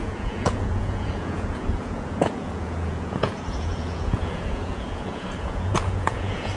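Hiker walking a mountain trail: sharp taps at uneven intervals, about one a second, over a steady low rumble.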